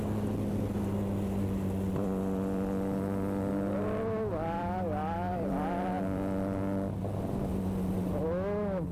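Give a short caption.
Benelli TNT 300 parallel-twin with an SC Project exhaust running at a steady cruise.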